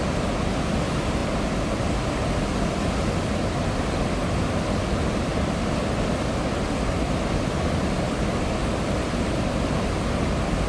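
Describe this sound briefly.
Floodwater released through the open gates of a large river dam, pouring out with a steady, heavy roar of churning water.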